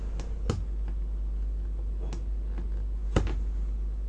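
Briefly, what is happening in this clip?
Sharp, scattered clicks of a small pry tool working at the metal shield on a Microsoft Surface's board, about half a dozen.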